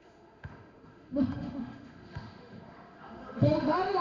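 A basketball bouncing a few times on a gym floor, with voices shouting in the hall. The loudest shout comes near the end.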